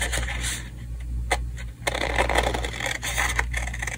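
Scissors cutting through decorative paper, faint snipping and paper rustling with a few small clicks of the blades.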